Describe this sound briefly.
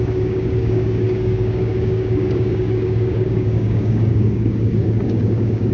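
Case 2188 combine harvester working through standing maize, heard from inside the cab: a loud, even low drone of the engine and threshing machinery. A faint steady whine comes and goes over it.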